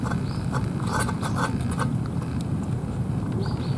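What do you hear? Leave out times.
Several cats eating wet food from plastic trays and a tin can: scattered small clicks and smacks of chewing and licking over a steady low rumble. A bird chirps now and then.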